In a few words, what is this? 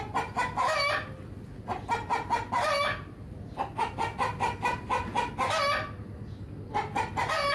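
rooster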